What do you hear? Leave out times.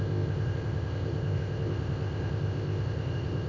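Steady low hum with an even hiss and a few thin, steady high tones; no other sound.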